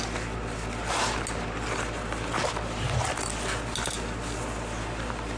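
Scattered small clicks and rustling of hands working on a mountain bike, with a quick run of sharp ticks about three and a half seconds in.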